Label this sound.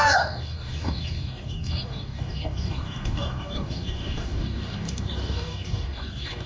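rooster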